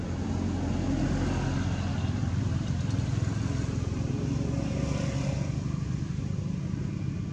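Steady low rumble of outdoor background noise, with no clear animal calls.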